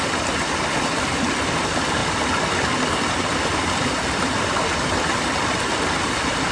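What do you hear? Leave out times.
Small creek cascades running: a steady, even rush of moving water with no breaks or changes.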